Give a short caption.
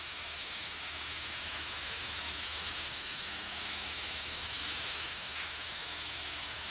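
Aerosol spray paint can.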